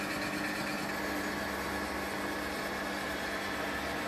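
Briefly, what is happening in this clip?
Insert face mill on a 1950s SIP Hydroptic No 6 jig borer taking a 0.1 mm skim cut across a welded plate: the spindle's steady hum under the noisy chatter of the inserts cutting metal.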